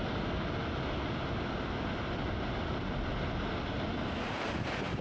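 Heavy storm surf breaking against coastal rocks, a steady wash of noise. About four seconds in it gives way to gusty wind buffeting the microphone.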